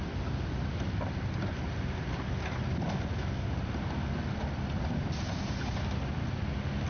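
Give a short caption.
Komatsu mini excavator's diesel engine running steadily under load while its bucket tears into the burned trailer wreck.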